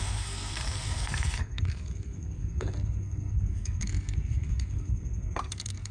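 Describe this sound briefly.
Aerosol spray paint can spraying: two long hissing sprays.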